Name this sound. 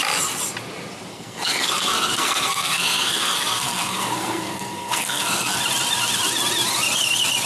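RC car motor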